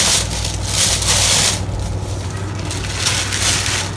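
Brief rustling of packing materials being handled, once at the start and again about a second in, over a steady low hum.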